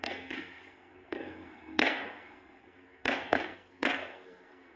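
Boxing gloves smacking into focus mitts: seven sharp punches in quick combinations, some in fast pairs, each hit trailing off briefly. The loudest lands about two seconds in.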